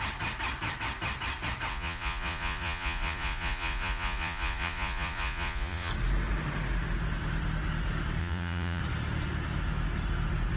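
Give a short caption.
Toyota 22R four-cylinder engine in a 1985 pickup, cold-started at 1°F, heard from inside the cab.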